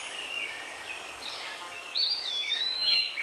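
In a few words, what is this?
songbird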